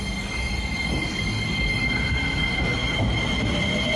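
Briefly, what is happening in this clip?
Shin-Keisei N800-series electric train pulling out of the station, its traction inverter's whine rising steadily in pitch as it speeds up, over growing wheel-on-rail rumble.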